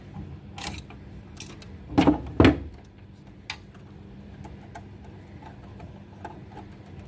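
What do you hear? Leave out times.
Screwdriver and wire clicking and tapping against plastic terminal blocks and panel components as a phase wire is fitted and its terminal screw tightened.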